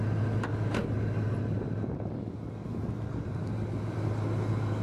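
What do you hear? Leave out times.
1972 Chevrolet C10's 350 V8 idling steadily, with a few short clicks.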